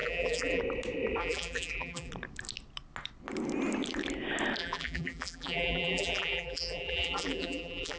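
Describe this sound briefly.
Wet ASMR mouth sounds close to a fluffy microphone windscreen: many quick clicks and smacks of lips and tongue.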